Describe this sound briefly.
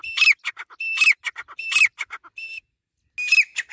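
Grey francolin calling.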